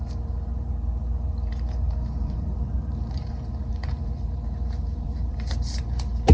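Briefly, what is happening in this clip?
Hands handling a wallet and a plastic Swiss Card, working the card back out: faint small clicks and rustles over a steady low hum.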